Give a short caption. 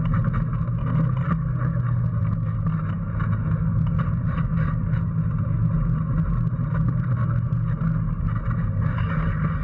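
Electric drive of a Power Racing Series car, heard from a camera mounted on the car: a steady motor hum under way, with frequent small clicks and rattles from the car.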